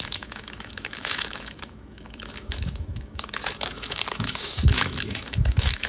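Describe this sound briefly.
Foil wrapper of a 2020 Donruss Optic hobby pack being torn open and crinkled by hand.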